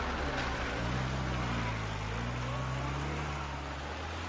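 Off-road 4x4's engine revving under load, its pitch rising and falling with the throttle, over a broad rushing noise.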